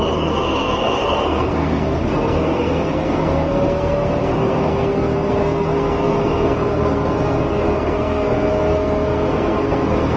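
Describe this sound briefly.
SNCF BB 67400 diesel locomotive's engine running at a standstill.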